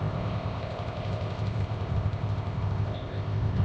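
Diesel engines of a Caterpillar tracked excavator and a farm tractor running steadily with a low, pulsing rumble, the excavator swinging back from the trailer and digging.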